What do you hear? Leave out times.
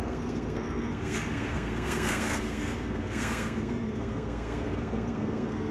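Boat under way at speed: its engine running steadily.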